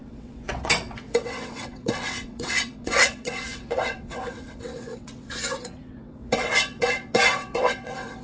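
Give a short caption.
Metal spoon scooping half-cooked rice and knocking and scraping against metal cookware, in many irregular clinks, a few of them ringing briefly.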